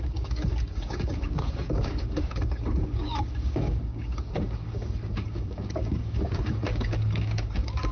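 Puppies' paws pattering and scrabbling on wooden deck boards as they play, with irregular light clicks and knocks.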